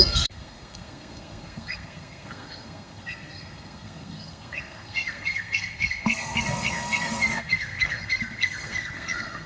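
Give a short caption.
Small birds chirping.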